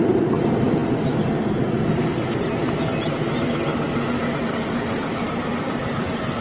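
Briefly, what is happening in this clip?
A motor vehicle engine running steadily.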